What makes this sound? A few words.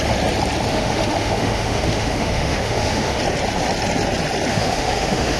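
water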